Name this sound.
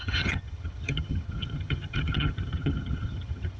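RC car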